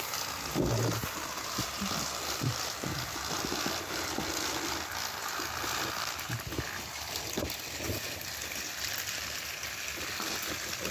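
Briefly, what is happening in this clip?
Battery-powered Thomas & Friends toy engines running along plastic track.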